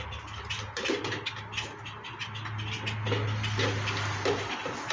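Light clicks and knocks of plastic cat-fountain parts being handled and pressed together, over a low steady hum that stops about four and a half seconds in.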